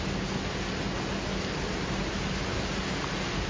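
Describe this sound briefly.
Steady hiss of rain and wind.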